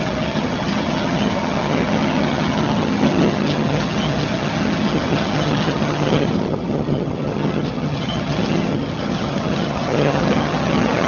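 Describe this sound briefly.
Mark 4 passenger coaches of an InterCity 225 train rolling past as it pulls out, with steady wheel-on-rail noise growing louder as it gathers speed.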